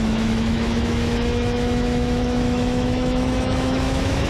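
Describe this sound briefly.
Honda CBR sportbike's inline-four engine accelerating hard through the gears.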